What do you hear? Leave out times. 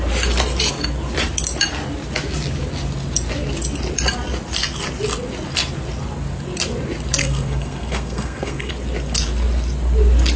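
Close-up eating sounds: chewing and wet mouth clicks from someone eating braised pork rib and green peppers, with scattered sharp taps of chopsticks on the bowl.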